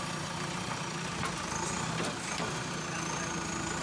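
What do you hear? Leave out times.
JCB backhoe loader's diesel engine running steadily as the front loader bucket pushes through mud. A thin high whine wavers in pitch above it, and there are a few sharp knocks.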